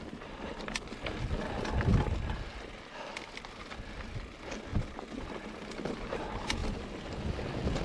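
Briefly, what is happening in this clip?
Mountain bike being ridden along a dirt trail: wind rushing over the microphone, tyres rolling over the ground, and frequent clicks and rattles from the bike over bumps.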